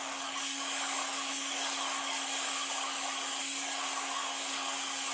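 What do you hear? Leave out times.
Shop-Vac wet/dry vacuum switched on.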